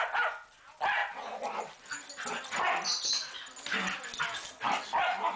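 Two Welsh terriers barking in rough play, a string of short, sharp barks about every second with scuffling in between.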